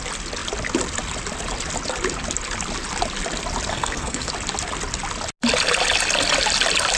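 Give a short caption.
Water trickling and pouring, with small splashes.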